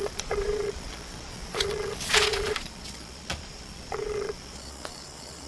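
Phone call tone heard through a mobile handset: five short beeps at one low pitch, two of them a quick pair near the middle, the line ringing out on an outgoing call. A brief rustle sounds over the pair of beeps.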